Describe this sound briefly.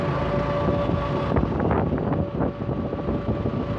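Asphalt curbing machine running steadily as it extrudes a continuous asphalt curb: a constant motor drone with a steady whine that wavers slightly in pitch.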